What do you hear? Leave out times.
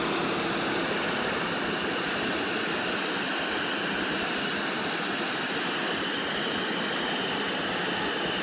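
NLB Spin Jet rotary water-jetting head firing 40,000 psi water at a concrete floor: a loud, continuous hissing roar with high whistling tones that drift slightly in pitch.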